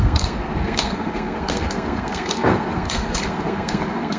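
Eating by hand: fingers mixing rice and snail curry on a brass plate, with scattered small clicks of the snail shells and chewing, and a low thump right at the start.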